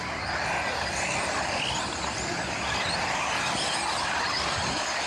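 A pack of 1/10-scale electric 4wd RC off-road buggies racing past at the start of a race: the whine of their motors and drivetrains rises and falls with the throttle. It swells as the cars come close, loudest around three and a half seconds in, and eases near the end.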